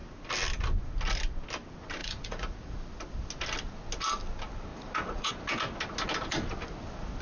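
Hand ratchet wrench clicking in short, irregular runs as bolts are tightened down on a metal step bracket.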